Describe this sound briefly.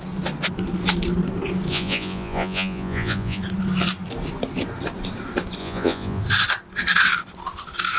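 Close-miked biting and chewing of candies and jelly sweets: a run of sharp crunches and bites at an uneven pace.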